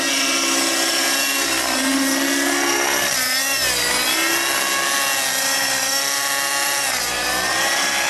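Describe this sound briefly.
Two-stroke nitro glow engine of an Aeolus 50 RC helicopter running in flight, its whine rising and falling in pitch repeatedly as the model manoeuvres.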